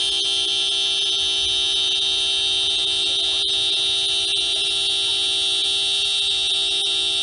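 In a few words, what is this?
car horn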